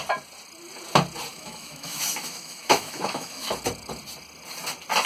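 Large cardboard shipping box being opened and handled: flaps folded back, with rustling and several sharp knocks of cardboard, about a second, three seconds and five seconds in.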